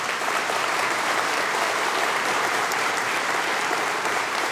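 Audience applauding, a steady clapping of many hands.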